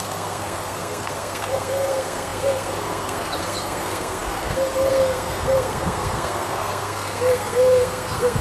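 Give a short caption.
A pigeon cooing.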